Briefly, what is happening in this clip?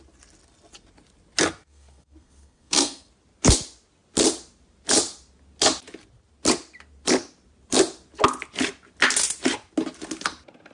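Hands squishing and poking slime. A few scattered soft clicks come first.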